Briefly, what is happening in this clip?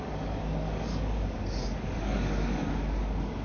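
City street traffic noise: vehicle engines running and passing, heard as a steady low rumble.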